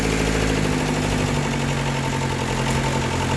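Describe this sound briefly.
Engine of an old 4x4 tour vehicle running as it drives off, heard from inside the vehicle.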